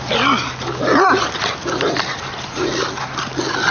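Several dogs vocalizing as they play-fight, with short cries that rise and fall in pitch and growly grumbles; the loudest cry comes about a second in.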